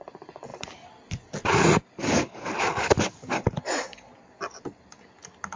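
Two small plastic spinning tops spinning on a wooden tray and knocking together: a fast run of small ticks at first, then harsh scraping bursts as they grind against each other, and scattered sharp clicks.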